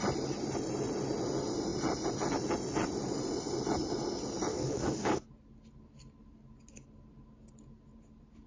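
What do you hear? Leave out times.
A few faint file strokes on the brass ring.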